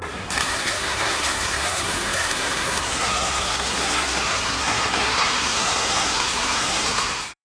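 Small DC gear motors of a cardboard RC motor grader running while its blade scrapes through sand: a steady hiss and whir that cuts off suddenly near the end.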